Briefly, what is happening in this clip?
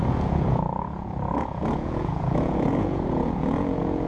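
KTM EXC-F 250's single-cylinder four-stroke engine under way on a dirt track, its pitch rising and falling over and over as the throttle is opened and closed, heard from the rider's helmet camera.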